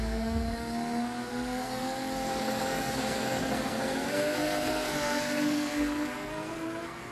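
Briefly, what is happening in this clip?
Drag-racing car engine accelerating hard, its pitch climbing steadily as it pulls away.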